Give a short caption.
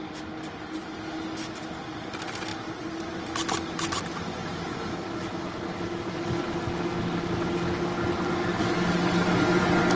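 Container freight train hauled by an EF66 electric locomotive approaching and passing at close range. Its running hum and wheel noise grow steadily louder.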